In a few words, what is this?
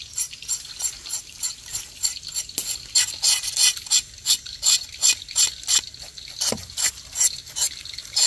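scraping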